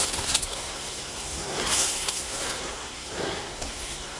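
Rustling of brush and dry branches, with a few light cracks near the start and soft rustling swells later on.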